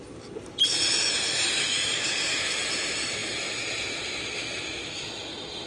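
Moluccan cockatoo giving a long, high, breathy whistling call that starts sharply about half a second in and fades slowly over about five seconds.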